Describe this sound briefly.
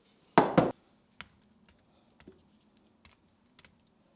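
Kitchen handling sounds while garnishing pancakes with berries.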